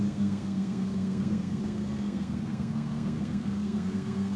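A drift car's engine idling steadily with a deep, even hum.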